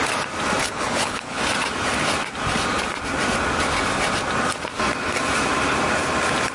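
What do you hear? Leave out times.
A knife blade shaving a stick of dry wood into thin curls for kindling: a run of short scraping strokes, one after another.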